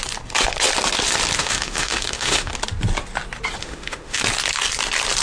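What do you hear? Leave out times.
Foil trading-card pack wrappers being torn open and crinkled by hand, in repeated spells of crackling with short pauses between.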